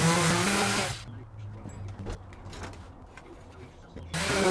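Electric sheet sander running on an MDF board with a steady buzz and hiss, switched off about a second in. A few light knocks follow over a low hum, then a similar loud buzz starts again near the end.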